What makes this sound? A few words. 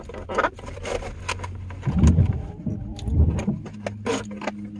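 handling noises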